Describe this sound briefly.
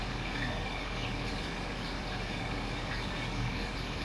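Steady low hum and hiss of room noise.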